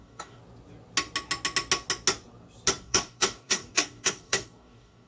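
A quick run of sharp clicks from kitchen utensils being handled, then a steadier run of about seven clacks at roughly three a second.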